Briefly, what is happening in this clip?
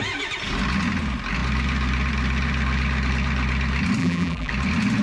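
Ford 7.3 IDI diesel V8 running with its exhaust manifold leaking, blipped up and down in pitch several times between steadier stretches.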